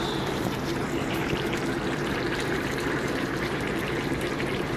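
Fried white corn simmering in a pot: a steady bubbling of many small pops and gurgles, over a steady low hum.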